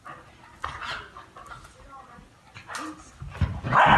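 Two whippets playing: faint scattered dog noises and short vocal sounds, growing into louder scuffling movement on carpet in the last half-second.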